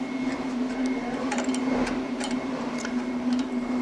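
Light clicks and taps of a steel pipe and small brass fittings being handled and set on a slotted steel welding table, over a steady low hum.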